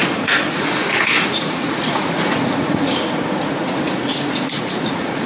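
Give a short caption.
Scattered small metallic clicks and clinks of stainless-steel knife-sharpener parts being handled and fitted together, among them a spring-loaded guide rod and its clamp.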